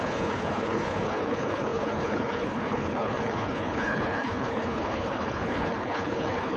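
Freight wagons loaded with steel pipes rolling past on the rails: a steady rumble and hiss of wheels on track, with a brief high squeal about three and a half seconds in.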